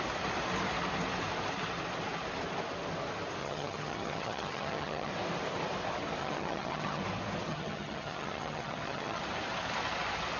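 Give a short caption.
Several model trains running around a large layout on metal track: a steady rushing rumble of wheels and motors that swells and fades gently as trains pass closer.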